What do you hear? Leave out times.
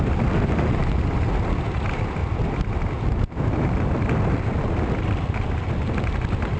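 Wind buffeting the microphone of a moving motorbike over the steady running of small motorbike engines.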